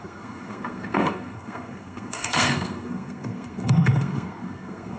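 Clicks of a computer mouse and keyboard keystrokes. There are single sharp clicks about a second in and a double click around two and a half seconds, then a quick cluster of keystrokes around four seconds in.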